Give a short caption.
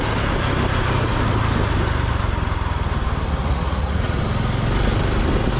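Honda Super Cub C125's single-cylinder four-stroke engine running steadily while riding, with road and wind noise on the microphone.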